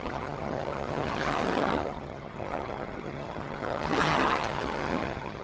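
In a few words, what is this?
lake waves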